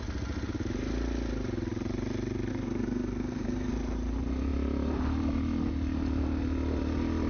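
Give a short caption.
Dirt bike engine running while ridden, its pitch rising and falling with the throttle, with scattered knocks and rattles from the bike over the rough track.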